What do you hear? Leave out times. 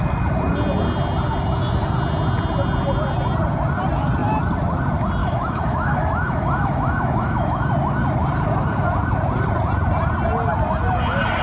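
Emergency vehicle sirens wailing in fast, repeated pitch sweeps over busy street noise and crowd voices.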